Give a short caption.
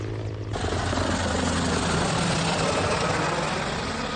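Helicopter rotor blades and turbine engines running as a helicopter flies overhead.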